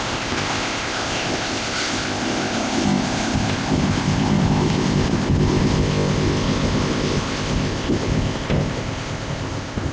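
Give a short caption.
Heavy dump trucks driving past one after the other, a low engine rumble with the hiss of tyres through muddy standing water.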